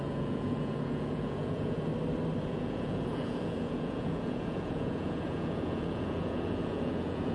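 Car driving at a steady speed, heard from inside the cabin: a steady hum of engine and tyre noise on the road.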